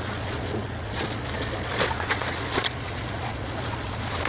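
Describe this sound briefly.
Steady high-pitched drone of forest insects, with a faint low hum underneath and a few soft clicks scattered through.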